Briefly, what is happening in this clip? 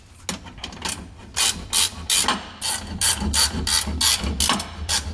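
Ratchet wrench clicking as a fastener is run onto the new lower shock bolt.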